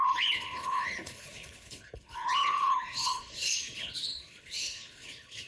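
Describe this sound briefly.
A flock of cockatiels chirping and calling in a stream of short, sharp chirps.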